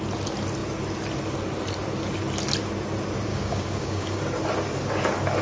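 A metal spoon stirring thick, simmering curry gravy in a metal kadai, with soft wet squelching and a few faint scrapes against the pan, over a steady low hum.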